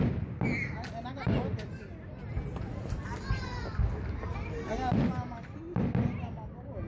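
Aerial firework shells bursting overhead, about seven sharp booms at uneven intervals, with a quieter stretch in the middle and a quick pair late on.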